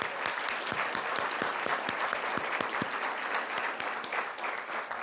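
Audience applauding, with one person's hand claps close to the microphone standing out as sharp, even claps about four a second. The applause dies away near the end.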